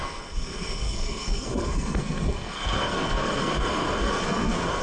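Surf washing up the beach, with wind buffeting the microphone in irregular low rumbles.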